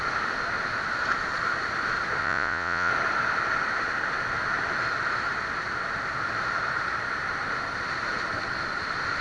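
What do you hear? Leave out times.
Whitewater river rapids rushing steadily around an inflatable raft.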